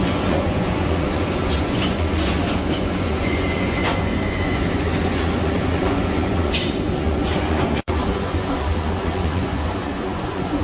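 Heat-treatment machinery for leaf springs running: a steady low mechanical hum with scattered metal clanks and rattles from the quench-tank chain conveyor and furnace belt. There is a brief squeal about halfway through and a momentary dropout near the end.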